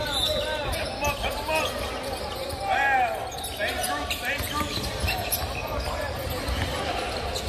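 Basketballs bouncing on a hardwood arena floor, echoing in the big hall, with repeated short squeaks of sneakers on the court.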